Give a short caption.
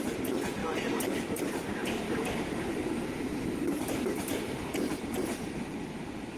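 Wheels of a locomotive-hauled train of passenger coaches clicking over rail joints in quick succession as it rolls out.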